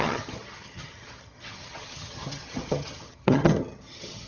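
Handling noises of a glass bowl of water on a wooden tabletop. The loudest is a dull knock about three and a half seconds in, with a smaller knock near the end.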